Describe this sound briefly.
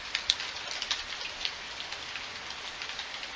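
Steady rain falling, with frequent irregular drops tapping sharply on a surface.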